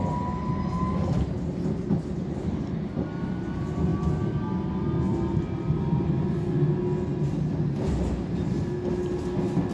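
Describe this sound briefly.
London Underground District Line train heard from inside the carriage as it pulls away from a station.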